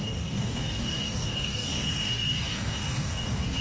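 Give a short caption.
Boeing 737 Classic airliner's CFM56 turbofan engines spooling up.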